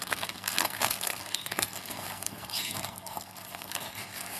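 Plastic packaging of a diamond painting kit crinkling as it is handled, with many quick crackles.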